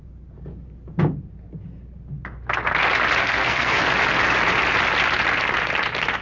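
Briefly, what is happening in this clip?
A couple of short, sharp knocks.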